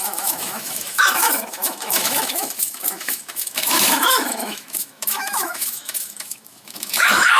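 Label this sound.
dog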